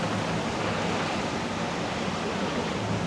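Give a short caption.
Steady rushing noise of storm wind and rough sea churning and foaming along a ship's hull, with a faint low hum underneath.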